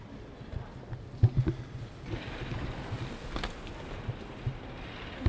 Der Mehlplatz liegt mitten in der Grazer Innenstadt zwischen Färberplatz und Glockenspielplatz. Es gibt mehrere Passagen zur Herrengasse, sowie zum Dom von Graz
Graz, Österreich, 8 January 2016